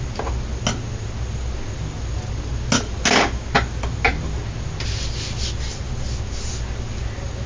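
Hands handling a hair weft against a wig cap: scattered soft clicks, a louder cluster of clicks a little over two and a half seconds in, and a stretch of soft rustling of hair about four and a half to six and a half seconds in, over a steady low hum.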